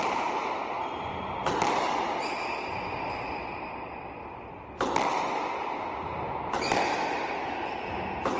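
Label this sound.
squash ball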